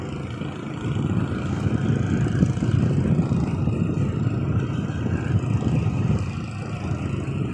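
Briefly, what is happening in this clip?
Steady low engine rumble aboard a boat.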